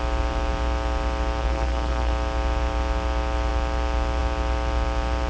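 Steady electrical hum with a faint hiss, unchanging throughout: mains hum on the recording.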